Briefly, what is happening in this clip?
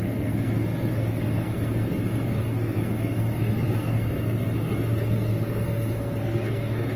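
Tractor engine running steadily, heard from inside the cab as the tractor drives across a field: an even, low drone with no change in pitch.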